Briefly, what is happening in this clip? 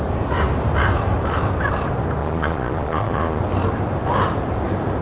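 Crows cawing.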